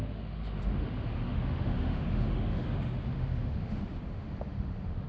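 Road traffic running past on a city street: a steady low rumble with no breaks.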